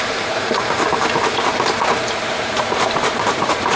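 Raw plantain slices deep-frying in hot oil, sizzling with a steady scatter of small, irregular crackling pops.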